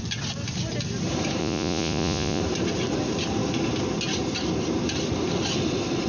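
Metal spatula scraping and clanking against a steel wok as fried rice is stirred and tossed, over a steady sizzle of rice frying in hot oil. The stirring gets busier about half a second in.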